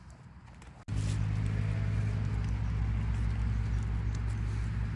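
A steady, loud low motor hum cuts in abruptly about a second in and runs on. Before it and under it there is rustling of dry leaf litter as mushrooms are picked.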